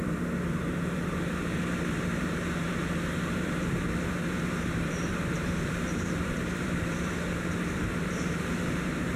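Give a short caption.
Diesel train engine running with a steady low drone and hum as a passenger train pulls slowly away along the station tracks.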